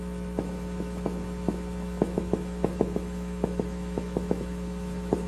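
Dry-erase marker writing on a whiteboard: faint, irregular taps and clicks, a few a second, over a steady electrical hum.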